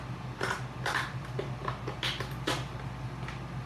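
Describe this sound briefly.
Irregular sharp clicks and taps of small hard objects being handled, about a dozen of them.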